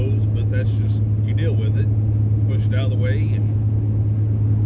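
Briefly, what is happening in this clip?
Steady low drone of a semi truck's diesel engine and road noise heard inside the cab, with a man's voice talking on and off over it.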